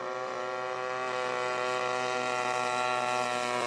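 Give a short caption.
Engine and propeller of a 50-inch radio-controlled scale Cessna model flying past: a steady engine note that grows louder as it approaches.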